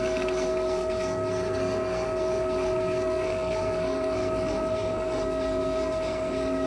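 3D printer's stepper motors whining steadily with several fixed tones as the print head moves across the bed, printing. The whine briefly dips and shifts about six and a half seconds in.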